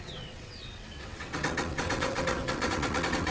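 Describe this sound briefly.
Freight train boxcars rolling past, a dense clatter of rapid clicks and rattles from the wheels and car bodies on the rails.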